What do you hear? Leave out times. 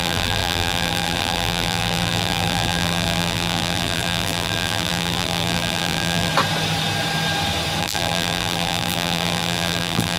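HP ProLiant DL380p G8 rack server's cooling fans running with a steady whir and several fixed whining tones.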